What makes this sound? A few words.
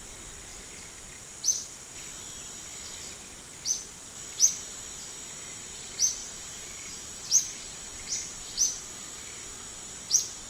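bird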